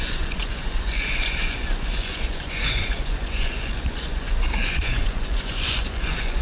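Close-up sounds of someone climbing a net of webbing straps: their breathing comes in a rhythm about once a second, over a low rumble of the camera rubbing and moving. A sharp knock about four and a half seconds in, with fainter ones around it.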